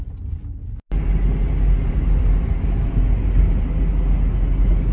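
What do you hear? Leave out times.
Low, steady engine and tyre rumble heard from inside an Audi's cabin as it rolls slowly through a toll plaza.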